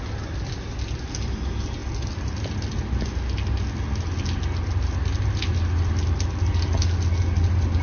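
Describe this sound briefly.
A multilevel commuter train pulling out.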